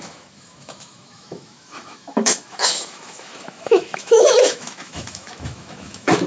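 A pet ferret hopping about among toys: short rustling knocks about two and a half seconds in, then a brief burst of low, clucking dooking about four seconds in, the loudest sound, and another rustle near the end.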